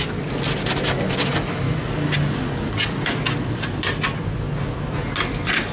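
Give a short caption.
A gloved hand scrubs a rust-covered circular saw blade in a metal tray: rubbing strokes with scattered sharp scrapes and clicks.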